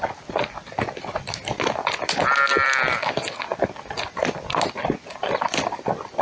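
Horse walking on a dry dirt and gravel track, its hooves striking in an irregular run of clicks and knocks. A short wavering pitched call sounds briefly about two and a half seconds in.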